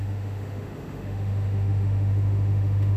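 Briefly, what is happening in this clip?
Ram 1500 TRX's 6.2-litre supercharged Hemi V8 idling with a steady low hum.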